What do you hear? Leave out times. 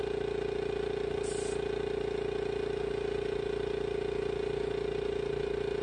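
A faint steady electric hum with a high whine.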